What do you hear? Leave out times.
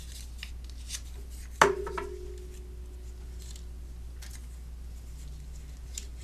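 Soft clicks and rustles of paper die-cut embellishments and glue-dot adhesive being handled and pressed onto a scrapbook page.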